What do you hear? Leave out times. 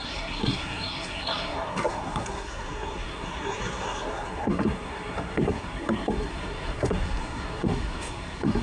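Stiletto-heeled boots stepping on wooden deck boards.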